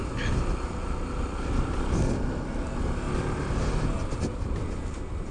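Bajaj Pulsar NS200's single-cylinder engine running as the motorcycle is ridden along the road, mixed with a steady rush of wind on the microphone.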